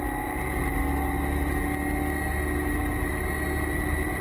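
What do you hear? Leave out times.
Chevrolet Corvette C5 Z06's LS6 V8 under hard track driving, heard from inside the cabin, rising and falling in pitch with throttle and gear changes. Under it runs a steady whine from the car's added transmission and differential coolers.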